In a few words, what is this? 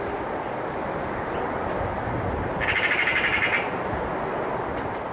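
magpie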